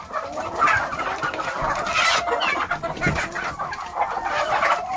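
A large flock of red laying hens clucking and calling all at once, short overlapping calls with one longer drawn-out call near the end.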